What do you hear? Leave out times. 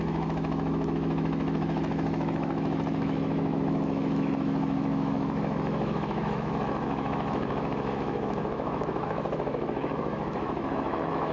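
Small two-bladed piston helicopter hovering low and hover-taxiing close by: a steady, loud engine drone with the rapid chop of the rotor blades.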